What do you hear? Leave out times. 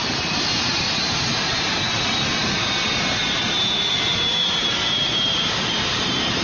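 Fighter-jet engine noise from an F-35A Lightning II's turbofan.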